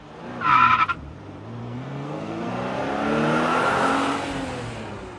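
Car engine revving, with a short loud tyre squeal about a second in. The engine note then rises and falls, swelling to its loudest about four seconds in and fading away.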